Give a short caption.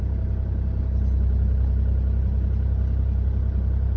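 Mini excavator's diesel engine running steadily, heard from inside the cab.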